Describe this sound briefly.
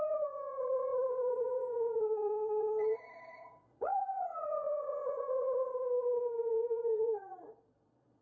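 Pembroke Welsh Corgi howling in long drawn-out howls, each starting high and sliding down in pitch, the last one wavering up and down before it stops.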